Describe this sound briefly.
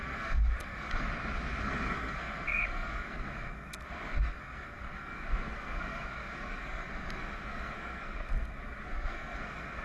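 Wind rush and rolling noise on a helmet-mounted GoPro HERO3 during a fast downhill mountain bike descent on a gravel track. A steady rush with low buffeting, broken by a few sharp thumps where the bike hits bumps.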